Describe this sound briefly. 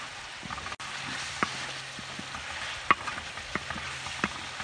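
Prawns and chicken pieces sizzling in oil in a large metal pan, stirred with a spatula that clicks and scrapes against the pan several times. A steady low hum runs underneath.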